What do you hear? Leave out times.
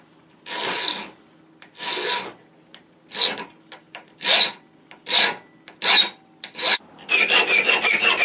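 Round file rasping on a brass side plate clamped in a bench vise.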